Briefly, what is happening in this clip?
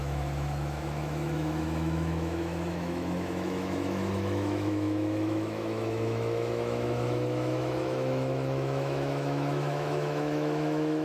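VW Golf 7 GTI's turbocharged four-cylinder engine at full throttle on a chassis dyno, its revs climbing steadily in one long pull with no gearshift.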